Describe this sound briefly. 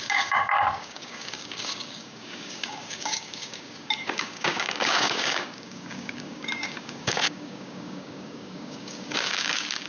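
Salad being made by hand: a plastic food container and its lid handled against a ceramic bowl, a knife cutting an apple on a wooden cutting board, and packaging rustling. These come as separate clatters, taps and short rustles, with brief quiet gaps between them.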